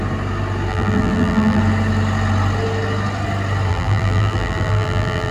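Komatsu PC75US mini excavator's diesel engine running steadily under hydraulic load as the machine swings back from the dump truck, a little louder from about half a second in.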